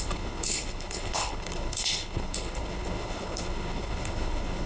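Sharp clicks and taps of a plastic mixer jar against a steel pudding mould as thick custard batter is poured into it, many in the first two seconds and then only a few faint ticks.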